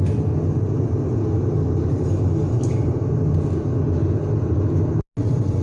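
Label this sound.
deep frying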